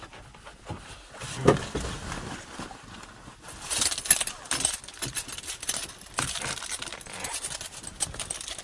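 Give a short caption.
Car keys jangling, with scattered clicks and rustles of handling in the car's cabin.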